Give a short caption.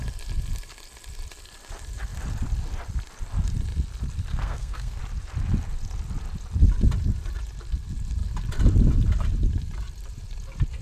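Chicken thighs sizzling in hot olive oil in a cast-iron Dutch oven over a wood-fired rocket stove: a steady frying hiss.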